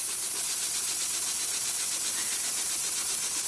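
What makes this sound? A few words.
sewing machine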